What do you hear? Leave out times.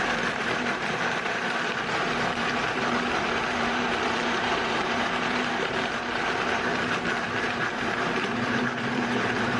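Vitamix blender motor running steadily, its blades churning a jar packed with green vegetable stalks into a purée. It starts abruptly and keeps a constant whirring hum.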